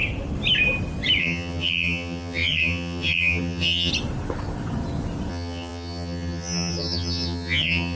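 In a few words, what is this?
robin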